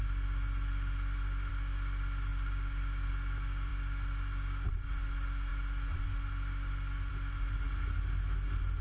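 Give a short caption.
Jeep Liberty driving on a dirt road, heard from a GoPro mounted on it: a steady engine and road drone with a low hum.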